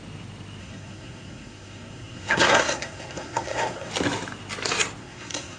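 Paper pages of a booklet manual being turned and riffled by hand. It is quiet at first, then a loud page-turn rustle comes about two seconds in, followed by a run of shorter, softer rustles as the pages are flipped through.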